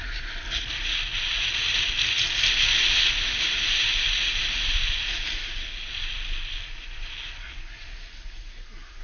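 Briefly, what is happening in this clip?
Snowboard sliding and carving down groomed snow.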